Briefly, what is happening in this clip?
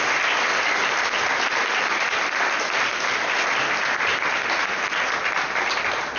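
Live audience applauding and cheering.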